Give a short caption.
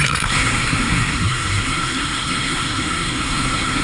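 Whitewater kayak on river rapids.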